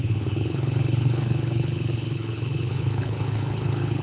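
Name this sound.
engine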